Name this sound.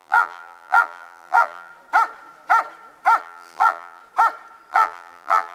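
dog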